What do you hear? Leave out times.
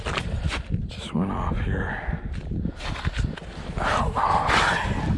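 Footsteps on snow-covered lake ice at a walking pace, with wind buffeting the microphone.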